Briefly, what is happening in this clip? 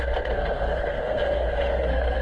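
Steady whirring hum of a bike riding along a packed-snow road, with tyre and wind noise on the handlebar mount.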